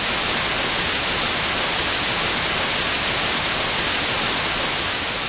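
Steady television-static hiss used as an editing transition effect, fading out near the end.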